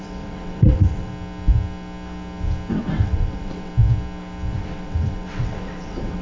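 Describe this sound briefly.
Steady electrical mains hum on the lectern microphone's sound feed, with scattered knocks and rustles of things being handled at the lectern.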